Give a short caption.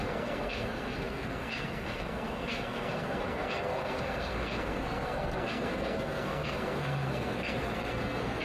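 Road and engine noise inside a car's cabin in slow freeway traffic.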